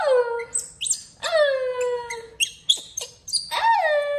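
Baby monkey crying: three long, high calls that each drop sharply in pitch and then trail off, with short squeaky chirps in between. These are the cries of a hungry infant waiting for its milk.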